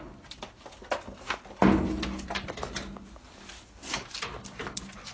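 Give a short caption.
Domestic hen clucking low, mixed with knocks and rattles from a wire cage.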